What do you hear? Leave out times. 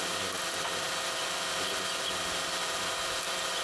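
A steady mechanical hum holding several fixed tones, from a machine running nearby.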